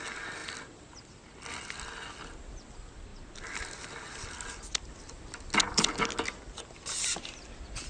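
Spinning reel being wound on a float rod, its handle turned in several short spurts with pauses between.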